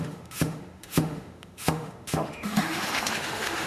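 Chinese cleaver chopping a potato into chunks on a wooden chopping board: five sharp strikes about half a second apart. About two-thirds of the way in, these give way to a steady bubbling of braised beef ribs simmering in sauce in a pot.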